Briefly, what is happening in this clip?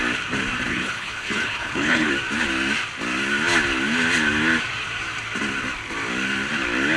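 Dirt bike engine heard on board.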